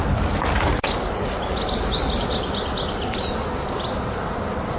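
A small songbird singing one phrase of rapid high notes, about two seconds long, ending in a flourish. Before it, during the first second, there are footsteps, low rumble and a sharp click, and then the sound cuts off suddenly.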